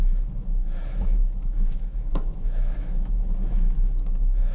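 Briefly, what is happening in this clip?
Wind buffeting the microphone of a handlebar-mounted action camera, its wind reduction switched off, as the bicycle rides: a loud, gusty low rumble.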